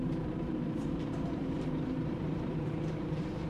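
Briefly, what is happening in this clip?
Scania DSC9 diesel engine of a Scania L94UB bus running under way, heard from inside the passenger saloon.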